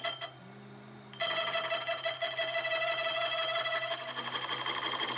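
Manual lathe cutting tool turning the rim of a spinning metal roller, ringing with a loud steady high squeal and several overtones over the lathe's low running hum. The squeal breaks off for about a second near the start and comes back abruptly as the tool bites again.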